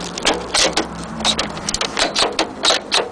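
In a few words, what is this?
handling noise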